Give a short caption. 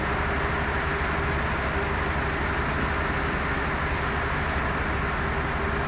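A loud, steady engine running, with a constant low hum under a broad rushing noise.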